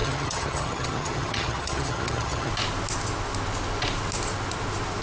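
Metal knitting needles clicking against each other in irregular light clicks, a few a second, as a row of purl stitches is worked in yarn.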